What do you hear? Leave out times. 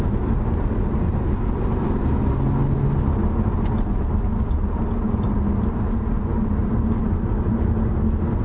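Steady engine drone and tyre and road rumble inside a car's cabin while driving along a highway, here climbing a steep grade.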